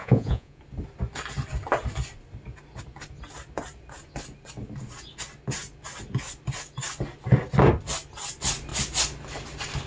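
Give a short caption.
Pastry brush working butter over the crust of a hot, freshly baked loaf: irregular scratchy brushing strokes.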